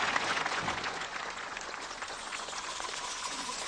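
Audience applauding, a dense patter of clapping that eases off slightly over the few seconds.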